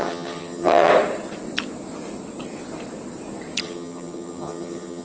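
A person eating soup with a metal spoon: one short, loud mouth noise about a second in, then three faint clicks of the spoon against the dish.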